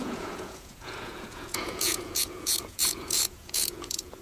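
Ratcheting mechanical clicks in a run of short bursts, about three a second, starting a little before halfway in.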